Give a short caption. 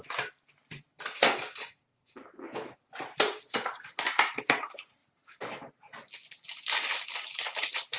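Packs of 2018-19 Upper Deck Ice hockey cards being torn open by hand, their wrappers crinkling, while the cards are flicked and shuffled.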